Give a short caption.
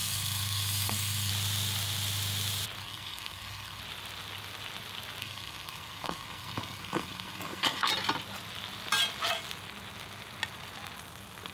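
Ground lamb patty sizzling on a hot steel griddle over charcoal.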